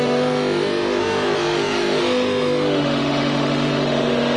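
Lifted pickup truck's engine held at high revs at full throttle while pulling in a truck tug of war, its tyres spinning and smoking. The pitch stays steady and steps up slightly about three seconds in.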